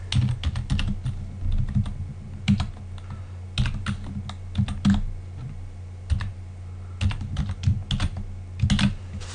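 Typing on a computer keyboard: irregular key clicks, with a steady low hum underneath.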